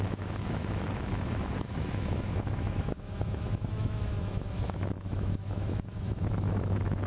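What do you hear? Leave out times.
DJI Phantom quadcopter's four rotors and motors running steadily in flight, a loud steady buzz with a low hum, picked up by the drone's own onboard camera.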